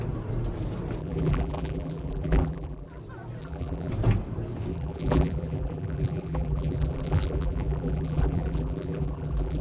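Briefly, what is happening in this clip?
Historic cable-hauled funicular car running up its track, heard from on board.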